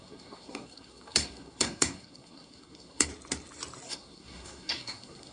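Metal ladle clinking against stainless steel pans in about seven sharp knocks as tomato-paste sauce is scraped from a small pan into a pot of soup, with liquid dripping and splashing in between.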